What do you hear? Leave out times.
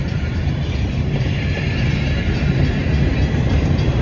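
A train drawing closer, its low rumble growing steadily louder.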